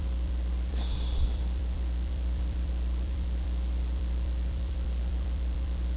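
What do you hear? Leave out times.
Steady low electrical hum.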